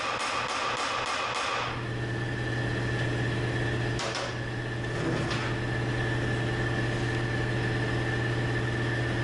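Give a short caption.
A hammer striking metal on an automatic transmission being torn down to drive a part loose.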